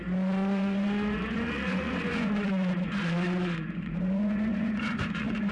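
Rock buggy engine running and revving up and down as it crawls over rocks, with scattered knocks and clatter from the tyres and chassis on rock. The engine note drops briefly at the start and picks up again about half a second in.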